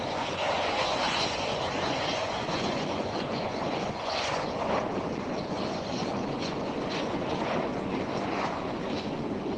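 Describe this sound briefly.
Eurocopter EC225 Super Puma helicopter hovering low.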